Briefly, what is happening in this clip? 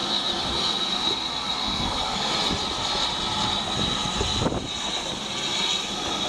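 BR Standard Class 4 tank steam locomotive moving slowly past close by, with a loud steady hiss of escaping steam over the low rumble of the engine and its wheels.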